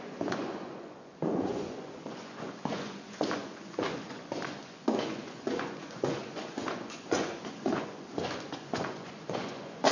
Inside & outside of new Buildings Under Construction, University Of Rijeka
Rijeka, Croatia, 25 October 2009